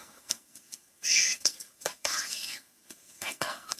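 Soft whispering in short, hushed breaths, with a few faint clicks between them.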